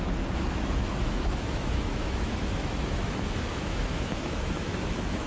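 Steady, loud rush of Kegon Falls, a large waterfall plunging into its basin.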